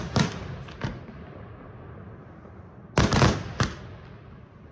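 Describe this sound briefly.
Aerial firework shells bursting in a professional display.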